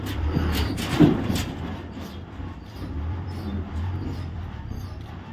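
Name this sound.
truck engine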